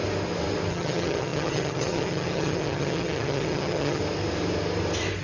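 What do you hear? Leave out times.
Steady electrical hum from the ice cream roll machine's refrigeration unit under the frozen steel plate, with a metal spatula scraping ice cream off the plate.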